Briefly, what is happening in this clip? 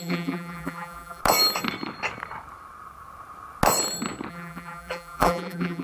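Glock 43 9mm pistol firing at steel targets, the hit plates clanging and ringing after the shots.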